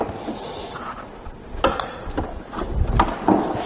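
A few light clicks and knocks, mostly in the second half, as a snowmobile front bumper is handled and set into place on the chassis.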